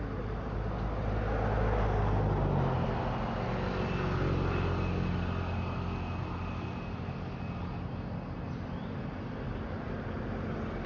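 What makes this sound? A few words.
vehicle engine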